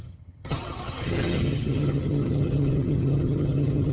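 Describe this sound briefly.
AC Aceca-Bristol's 2-litre Bristol straight-six being cold started: after a few faint ticks.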